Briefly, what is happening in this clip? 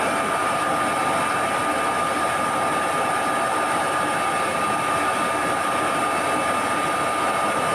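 Steady machinery drone of a running reverse osmosis plant, its pumps and motors, with a high steady tone through it.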